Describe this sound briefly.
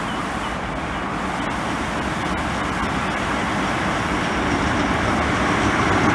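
British Rail Class 56 diesel locomotive hauling a train of hopper wagons as it approaches, its engine and the train's running noise growing steadily louder.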